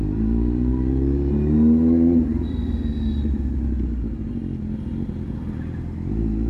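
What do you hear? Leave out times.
Kawasaki naked bike's inline-four engine riding in slow traffic, with four rising surges of revs as the throttle is opened.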